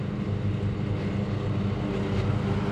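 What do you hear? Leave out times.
Riding lawn mower engines running steadily while mowing grass.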